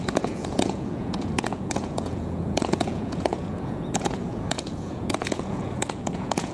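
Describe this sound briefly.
Baseballs smacking into leather gloves as several players play catch: many sharp pops at uneven intervals, sometimes two or three close together.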